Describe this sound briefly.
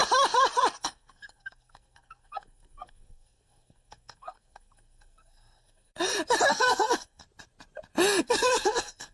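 A cat makes short bouts of voiced sound with its mouth open and tongue out. Each bout is a quick run of rising-and-falling calls, five bouts in all with pauses between.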